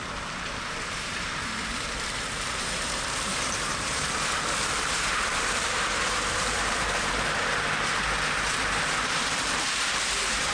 The ending stop of the soundwalk at the rather busy (for being a small town) street crossing of Storgatan and Kungsgatan. Rain is still present which can be heard very
well in the wheels in water sounds. When listening here we realized there is a mismatch on one of the manhole covers in the street there so when cars are passing over it, it makes a heavy metal sound which brings a special aural profile to this place (here it is only heard once or twice though). WLD